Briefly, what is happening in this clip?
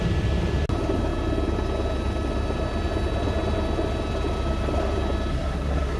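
Cabin noise of an Airbus AS350B3e helicopter: a steady low rotor drone under a steady whine from its Arriel 2D turboshaft engine.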